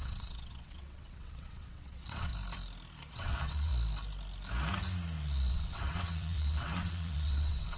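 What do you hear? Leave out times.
Aftermarket exhaust 'turbo whistle' on a Suzuki Swift's tailpipe: a steady high whistle over the engine's low idle note, chirping up in pitch with each quick rev of the engine, about a dozen blips in clusters.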